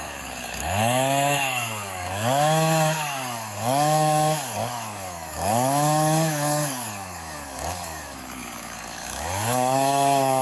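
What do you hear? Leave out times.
Stihl MS 290 two-stroke chainsaw cutting through downed limbs.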